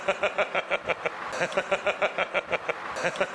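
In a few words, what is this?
laughter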